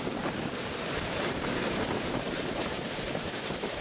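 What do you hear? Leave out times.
Hurricane-force eyewall wind, which the speaker estimates at about 130 mph, blowing through a building corridor. It is a steady, loud rush of wind with heavy buffeting on the microphone.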